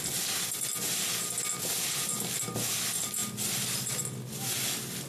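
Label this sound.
potting mix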